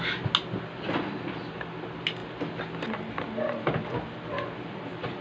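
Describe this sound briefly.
Light clicks and taps from handling makeup brushes and products.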